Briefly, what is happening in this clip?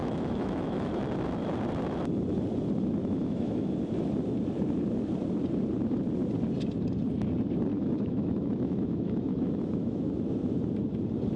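Steady rushing wind and ice noise on a microphone riding on an iceboat sailing fast over black ice, with a faint thin high whine at times.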